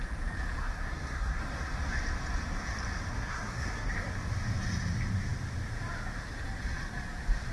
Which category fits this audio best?
Soundscapes > Nature